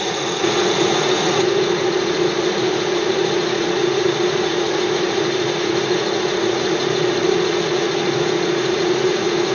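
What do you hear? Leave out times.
Metal lathe running under power and turning down a round bar: a steady machine whine and hum as the tool cuts and throws off curly swarf.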